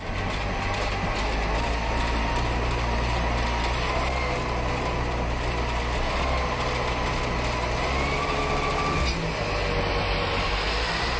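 A small car's engine running steadily as the car drives by, with a brief change in its note about nine seconds in.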